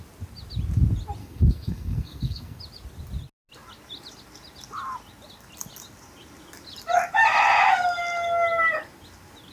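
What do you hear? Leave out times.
Chicken yard.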